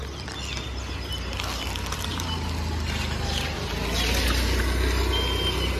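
Street ambience: a steady low rumble of road traffic that swells about halfway through as a vehicle passes, with short high bird chirps over it in the second half.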